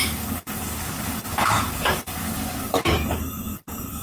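A few short clanks of a cooking pan and its lid being handled on a gas stove as the lid is set on the pan: three knocks, near the start, at about one and a half seconds in, and at about three seconds.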